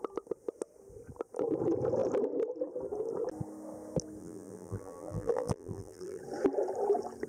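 Bubbling and gurgling water with many irregular clicks and knocks. A faint steady hum runs through the middle.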